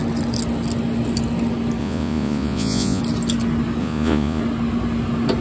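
A small bunch of brass keys jangling and clicking while the right key is picked out and fitted to the fire alarm panel cabinet's door lock, with light scattered jingles over a steady low hum.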